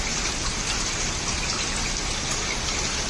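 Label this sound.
rain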